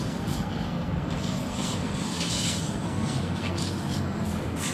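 Road traffic: a steady low engine hum with tyre hiss, swelling briefly about two and a half seconds in as a vehicle passes.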